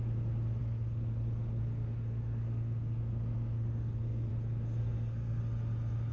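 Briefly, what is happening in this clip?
Tecnam light aircraft's piston engine and propeller droning steadily, heard from inside the cockpit.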